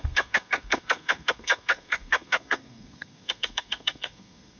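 A person's mouth-made imitation of a chipmunk's chipping call: sharp, high chips repeated about seven times a second, used to summon a chipmunk. The chips stop a little under three seconds in and resume more faintly for about a second.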